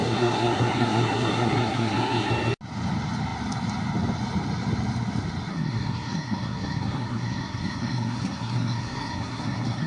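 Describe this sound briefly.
Combine harvesters running while cutting barley: a steady drone of the engine and threshing machinery.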